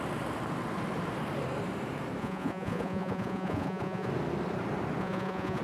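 Steady city street traffic noise, an even rumble of passing vehicles with no distinct events.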